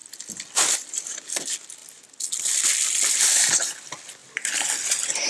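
A plastic bubble-wrap bag crinkling and rustling as it is handled and a plastic timer is pulled out of it, with sharp crackles along the way. The loudest rustle comes from about halfway through.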